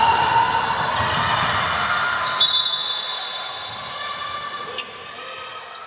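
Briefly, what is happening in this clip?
Basketball game in a gym: a ball bouncing on the court, short high squeaks and a hum of voices from players and spectators.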